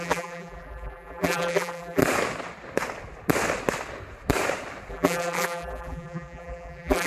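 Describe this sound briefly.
Superior Fireworks "Adorable" 25-shot firework battery (cake) with 25 mm tubes, firing its shots one after another.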